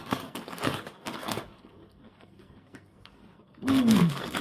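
Crunchy potato chips being bitten and chewed, a quick run of crisp cracks for about the first second and a half. Near the end the crunching comes back loud with a hummed 'mmm' that slides down and then up in pitch.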